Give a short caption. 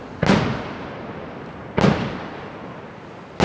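Aerial fireworks shells bursting one after another.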